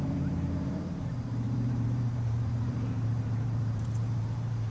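An engine running steadily with a low hum, its pitch dropping a step about a second in and then holding.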